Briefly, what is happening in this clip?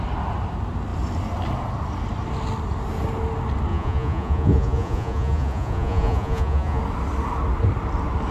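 Spinning-reel and rod handling noise while a hooked carp is played.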